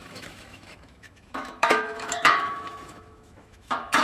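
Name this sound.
charcoal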